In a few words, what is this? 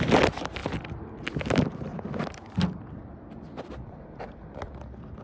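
wiper blade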